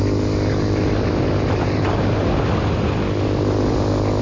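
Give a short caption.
Jasscol 200cc trike engine running under way, over a steady rush of wind and road noise.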